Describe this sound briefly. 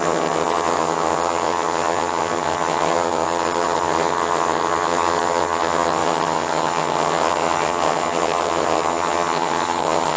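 Motorcycle engine running under way, heard from a mirror-mounted camera, with wind noise rushing over the microphone.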